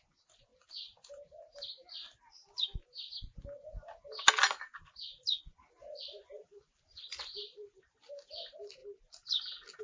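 Garden birds calling: a dove cooing in repeated groups of short low notes while a small bird chirps over and over. A single sharp clatter comes about four seconds in, with faint knocks from soil being worked by hand.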